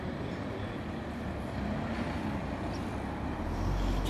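Steady outdoor background noise: a low rumble under an even hiss, the rumble swelling near the end.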